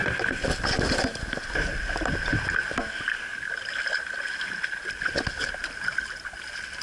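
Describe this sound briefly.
Shallow water splashing and lapping around a plastic sit-on-top kayak.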